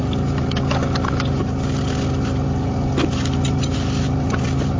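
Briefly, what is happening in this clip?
Parts-washing machine running with a steady hum, while metal tool parts clink and scrape against each other now and then as they are washed.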